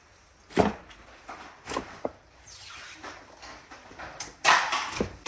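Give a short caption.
Water sloshing and splashing, broken by irregular knocks and clatters.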